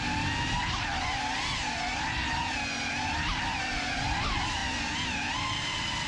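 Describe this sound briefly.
Brushless motors and propellers of a Cinelog35 ducted cinewhoop FPV drone in flight: a continuous whine whose pitch keeps rising and falling with the throttle, over a steady rush of prop wash.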